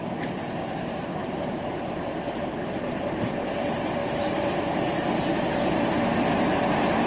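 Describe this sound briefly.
SVT 137 'Fliegender Hamburger' diesel railcar approaching and passing close by, its steady engine hum and running noise growing louder throughout. A few sharp clicks of the wheels over rail joints and points come as it passes.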